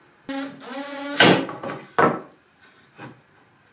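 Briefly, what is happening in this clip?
Wooden boards being handled and knocked against a timber frame.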